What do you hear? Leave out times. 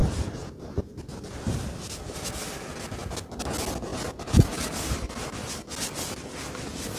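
Rubbing and scraping of a hand-held phone being moved about while filming, with a few dull thumps.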